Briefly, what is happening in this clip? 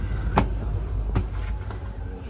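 Footsteps climbing stone steps.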